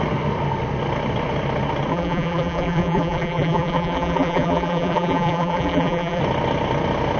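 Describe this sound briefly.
Interior of a 2001 MCI D4000 coach with its Detroit Diesel Series 60 engine running under way. The note is steady most of the time.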